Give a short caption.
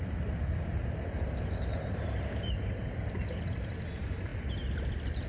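Outdoor ambience: a steady low rumble, with many short bird chirps and calls scattered throughout.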